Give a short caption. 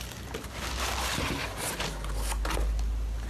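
Plastic packaging crinkling and rustling as vacuum cleaner parts are lifted out of a cardboard box, with a few sharper crackles in between.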